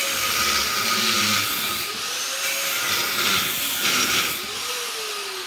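Corded angle grinder with a cutoff disc cutting through the copper windings of a vacuum cleaner motor's field coil, its motor pitch dipping and recovering as the disc bites. About four and a half seconds in it is released and winds down with a falling whine.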